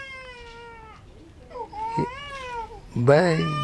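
Two drawn-out, high-pitched cries: the first falls slowly over about a second and a half, and a shorter second one comes about two seconds in. A man's voice starts speaking near the end.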